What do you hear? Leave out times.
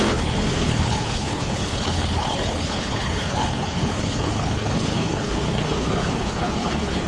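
City street traffic: a steady rumble of passing vehicles.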